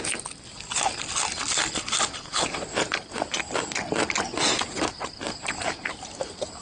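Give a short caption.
A person chewing a mouthful of sticky rice and minced fish larb close to the microphone.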